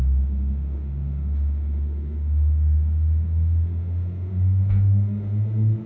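A motor vehicle's engine running with a low hum that rises slowly and steadily in pitch and grows louder.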